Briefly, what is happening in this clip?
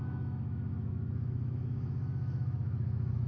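EMD diesel locomotive engine running steadily under power, with a deep, even pitch, growing gradually louder as the excursion train approaches.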